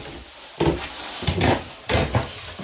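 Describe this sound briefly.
Footsteps climbing wooden stairs.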